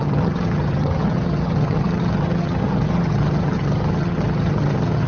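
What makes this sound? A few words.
motorcycle engine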